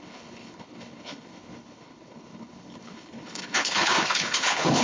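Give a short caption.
Three-month-old Welsh Corgi puppy making scattered sounds as she runs about: short clicks and scuffles come and go.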